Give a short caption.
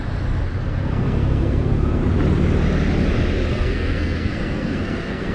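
Wind buffeting the action camera's microphone on a moving bicycle, with low road rumble underneath.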